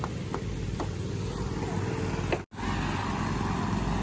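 Small engine-driven water pumps running steadily, dewatering a cofferdam. A few light knocks sound in the first seconds, the sound cuts out for an instant about two-thirds in, and water gushing from the pump outlets joins the engine noise after that.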